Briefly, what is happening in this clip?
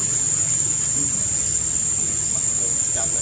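Steady high-pitched insect drone, one unbroken tone, over a continuous low rumble, with a few faint clicks.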